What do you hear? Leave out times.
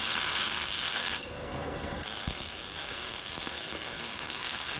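MIG welder arc running on steel, joining a 1/8-by-1-inch flat strap to 1x2 steel.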